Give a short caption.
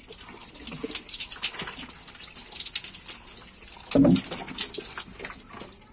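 Water poured from a plastic jerry can splashing over a person's body and onto a concrete floor in repeated spatters, over a steady high-pitched whine.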